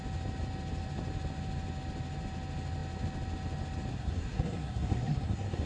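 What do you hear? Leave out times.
Helicopter rotor and turbine engine running steadily, heard from on board: a constant low rumble with a thin, steady whine above it.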